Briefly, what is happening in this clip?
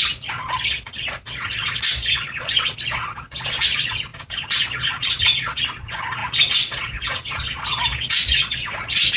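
Budgerigars chattering and warbling, with sharp high chirps now and then.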